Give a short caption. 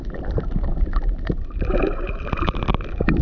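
Underwater sound picked up by an action camera while snorkeling: muffled water sloshing and gurgling around the housing.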